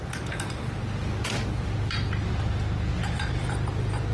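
A few light metallic clicks and clinks from handling a Lie-Nielsen No. 62 low angle jack plane as its bronze lever cap is taken off and set down, the sharpest about one and a half seconds in.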